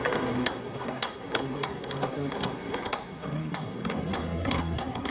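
Irregular metallic clicks from a hand tool working the nut on a car battery's terminal clamp as the battery is disconnected. A car engine runs low in the background and grows louder about two thirds of the way in.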